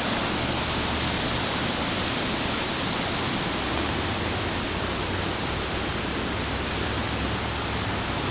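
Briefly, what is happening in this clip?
Steady rushing of a swollen, flooded river, an even roar that holds at the same level throughout.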